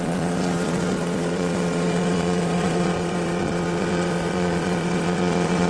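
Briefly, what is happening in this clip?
Motorboat engine running at a steady cruising speed, heard from aboard the boat as a loud, even drone.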